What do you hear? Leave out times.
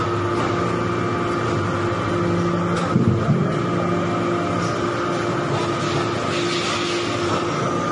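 Hydraulic metal powder briquetting press running: the steady hum of its hydraulic power unit.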